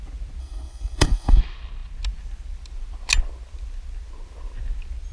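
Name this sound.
rifle shot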